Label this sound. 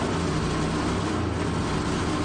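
small engine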